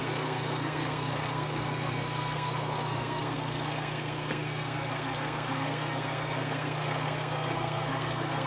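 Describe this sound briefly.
Single-head computerized quilting machine running, its sewing head stitching a pattern through a mattress topper panel.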